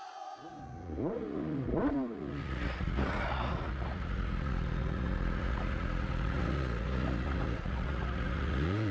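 BMW S1000RR's inline-four engine revved in quick blips that rise and fall in pitch, then running steadily, with more rev blips about two-thirds in and near the end.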